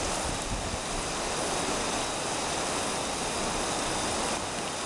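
Steady rushing of a fast-flowing river, an even wash of water noise.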